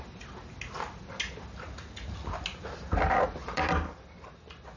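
Close-up eating sounds: crisp bites and wet chewing of raw ambarella (kedondong) with chili sambal, a string of short crackles and mouth clicks. The loudest stretch, a burst of mouth noise, comes about three to three and a half seconds in.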